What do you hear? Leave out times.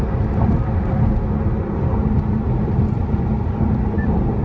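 Steady road and engine noise of a car cruising on a highway, heard from inside the cabin: a continuous low rumble of tyres and engine, with occasional light clicks and small bumps.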